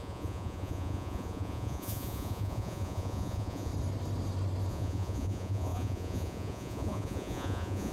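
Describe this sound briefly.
Diesel locomotive and passenger coaches of a commuter train rolling into the station alongside the platform. The locomotive's engine makes a steady low hum.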